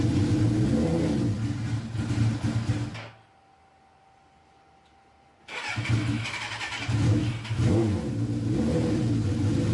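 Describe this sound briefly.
Suzuki GS1100E's air-cooled inline-four engine starting on choke and a shot of starter fluid, its first start in 24 years.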